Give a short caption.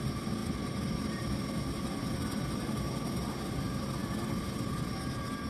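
Robotic cotton candy vending machine running, its spinning head and motors making a steady whir with a low hum that pulses on and off.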